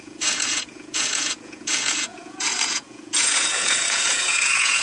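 Steel needle of a Sonora wind-up phonograph riding the lead-in of a spinning 78 rpm record, scratching once per turn, about every three-quarters of a second. About three seconds in this gives way to a steady hiss of surface noise as the grooves start to play.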